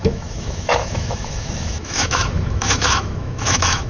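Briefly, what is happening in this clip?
Chef's knife chopping radish leaves on a wooden cutting board.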